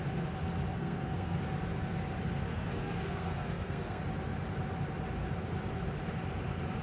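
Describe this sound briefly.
Union Railroad SW-series switcher diesel locomotives hauling a loaded ingot train across a steel truss bridge, giving a steady low rumble with a thin whine running through it.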